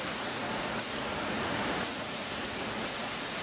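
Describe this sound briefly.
A small-bag aseptic filler runs with a steady hissing machine noise and a faint low hum. The highest part of the hiss briefly drops out a few times.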